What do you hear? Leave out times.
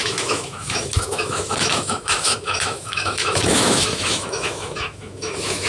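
A black-and-white pet snuffling and breathing with its nose in a white plastic box, amid scattered rustling and scratching.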